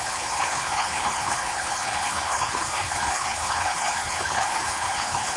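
KitchenAid stand mixer running steadily, its dough hook kneading pizza dough in the steel bowl.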